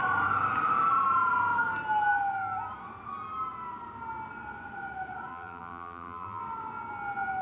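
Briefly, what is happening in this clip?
Fire truck sirens wailing, two overlapping rise-and-fall wails out of step with each other.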